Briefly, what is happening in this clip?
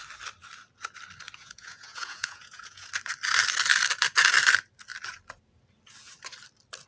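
Coconut-fibre cord being pulled through holes in cardboard toilet-paper tubes: dry scratching and rustling of fibre on cardboard, with small handling clicks.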